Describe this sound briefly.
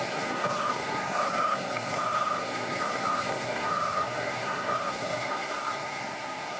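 Liebherr 906 crawler excavator working, its diesel engine running steadily under load with a steady whine.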